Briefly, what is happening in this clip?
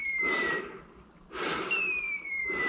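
A dog's beeper collar sounding in point mode, the signal that a setter is holding point.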